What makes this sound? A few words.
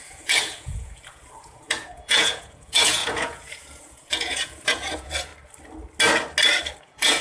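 spatula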